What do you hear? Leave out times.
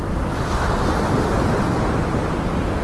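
Heavy surf crashing and surging against a seawall, with wind.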